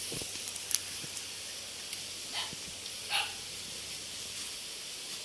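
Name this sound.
dog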